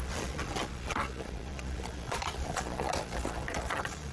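White cardboard packaging being opened and handled by hand: irregular rustles, scrapes and several sharp clicks over a low steady hum.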